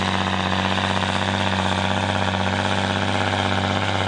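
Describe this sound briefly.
John Deere 8530's six-cylinder diesel pulling hard under full load against a tractor-pulling sled, with a thin whine that slowly falls in pitch.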